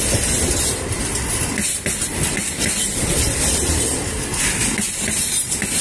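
Freight train wagons loaded with tank containers rolling past close by: a steady, loud rumble and clatter of steel wheels on the rails.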